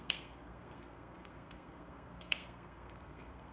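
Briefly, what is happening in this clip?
Sharp, irregular metallic clicks and taps of a steel hex key turning screws in a small aluminium RC hydraulic valve block as it is assembled by hand.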